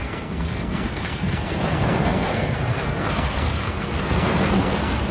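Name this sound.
wind and skis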